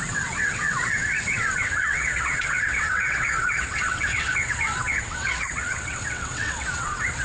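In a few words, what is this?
birds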